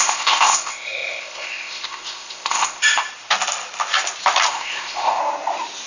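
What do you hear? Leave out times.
Kitten batting at a plastic circular track ball toy.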